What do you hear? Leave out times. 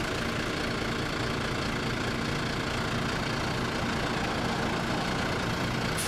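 WhiteGMC WXLL garbage truck with a Leach Beta rear-load body running.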